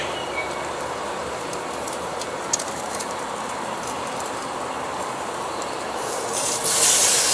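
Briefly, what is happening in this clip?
Birds chirping outdoors over a steady background hiss.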